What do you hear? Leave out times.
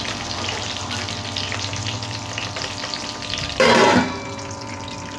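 Tomato wedges sizzling in hot oil in a stainless steel kadai.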